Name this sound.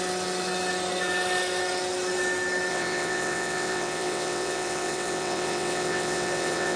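CNC router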